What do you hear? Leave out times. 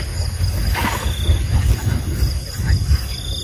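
Outdoor ambience with a steady low rumble, and a few faint short macaque calls.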